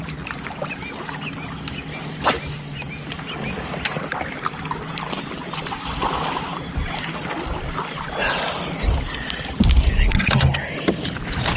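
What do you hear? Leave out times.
A largemouth bass being played and landed from a bass boat's front deck: scattered small clicks and light splashing.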